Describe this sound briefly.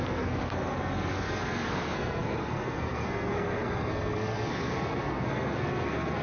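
Steady road traffic: vehicles running along the road across the dam.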